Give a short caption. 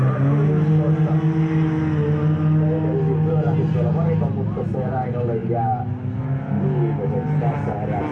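Several folkrace cars racing on a wet tarmac track, their engines revving hard at different pitches that rise and fall as they accelerate, lift and shift gear, with tyres squealing and skidding through the bends.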